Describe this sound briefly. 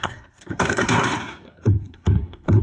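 Plastic toy playset pieces clicking and clattering in quick, irregular succession as they are handled and pressed together.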